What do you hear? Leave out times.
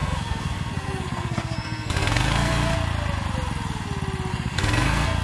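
A 5-inch FPV quadcopter's brushless motors and propellers spin with a steady whine.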